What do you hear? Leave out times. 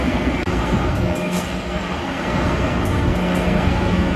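Steady engine and road drone of a semi truck under way, with a steady low hum and a few light ticks.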